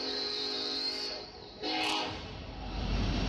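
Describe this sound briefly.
Freight train locomotive air horn sounding over the rumble of the passing train, in two long loud blasts.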